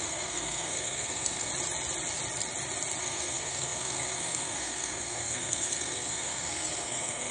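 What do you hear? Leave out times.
Kitchen sink spray head running steadily, fine streams of water showering onto a parrot's feathers and into the sink with an even hiss.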